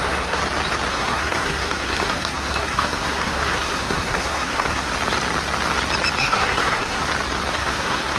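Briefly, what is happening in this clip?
Steady monsoon rain falling, an even, unbroken patter.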